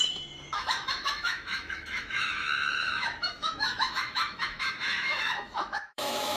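Chicken clucking, a quick string of short clucks that stops suddenly about five and a half seconds in, followed by a steady rushing hiss.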